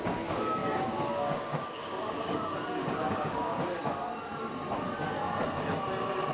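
JR West 223 series 1000 electric train pulling into the platform and passing close by, wheels rolling and clattering on the rails with shifting squealing tones from the wheels and brakes.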